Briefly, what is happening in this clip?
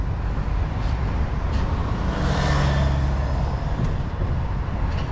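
DAF XF truck driving, heard from inside the cab: a steady low engine and road rumble.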